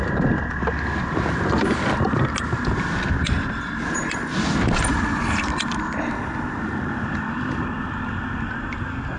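Sharp clicks and a few dull knocks of fishing tackle handled on a plastic kayak while a baitcasting rod is cast and reeled, over a steady hiss. The clicks stop about five and a half seconds in.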